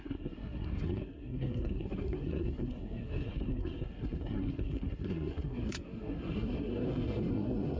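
Steady wind buffeting the microphone of a camera worn by a skier running fast downhill, with the hiss of skis on packed snow and one sharp click about five and a half seconds in.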